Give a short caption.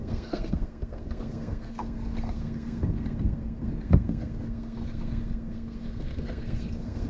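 Wind on the microphone and water moving around a fishing kayak.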